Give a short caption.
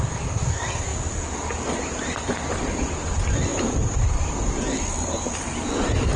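An insect's steady high-pitched trill, with the soft crunch and thud of footsteps on the leaf-strewn forest floor.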